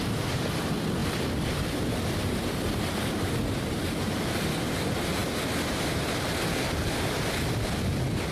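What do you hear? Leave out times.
Wind buffeting the microphone over the steady rush of sea water along the hull of a moving tour boat.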